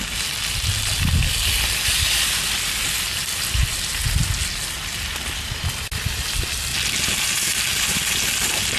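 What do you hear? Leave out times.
Whole shrimp frying in hot oil in a clay pan over a wood fire: a steady sizzle that swells and eases by turns. A few low thumps are heard along with it.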